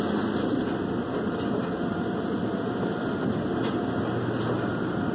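Automatic tunnel car wash at work, heard from inside the car's cabin: a steady rumbling wash of water spray and washing equipment against the car. A short knock near the end.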